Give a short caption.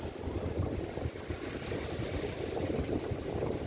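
Near-gale gusts buffeting the microphone in a constant low rumble, over the hiss and wash of surf breaking on a sandy beach.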